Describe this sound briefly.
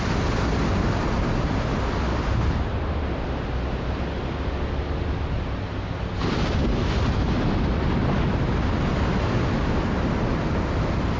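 Small ocean waves breaking and washing up a sandy beach.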